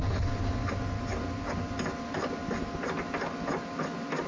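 Bronze keel-cooler fitting being tightened down by hand inside a boat's hull: a run of short, light clicks, about two or three a second, over a faint steady hum.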